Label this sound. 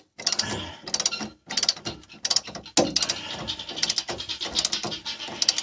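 ratchet wrench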